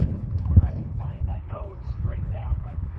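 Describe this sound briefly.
Wind rumbling on the microphone, with a few sharp knocks as a shovel blade chops into crusted snow around a buried tent stake.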